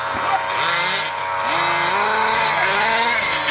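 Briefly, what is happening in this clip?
Two-stroke petrol engines of 1/5-scale HPI Baja 5B SS radio-controlled buggies, one of them a fully modified 30.5 cc engine, revving hard on the track. The engine pitch rises and falls over and over as the cars accelerate and lift off, with more than one engine heard at once.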